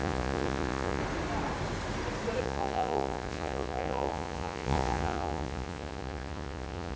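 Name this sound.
elevated train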